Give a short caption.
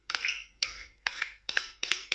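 Spatula scraping thick chocolate mousse out of a mixing bowl.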